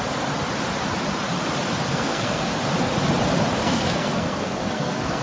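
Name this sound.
ocean waves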